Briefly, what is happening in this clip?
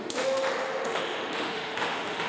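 Badminton rally: a quick series of sharp racket hits on the shuttlecock, about eight of them, echoing in a large sports hall, with a few short squeaks between the hits.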